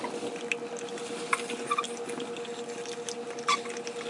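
Yellow Labrador puppy chewing a dog cupcake: faint, scattered wet clicks of chewing over a steady hum of room tone.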